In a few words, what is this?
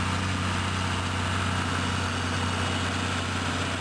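tractor engine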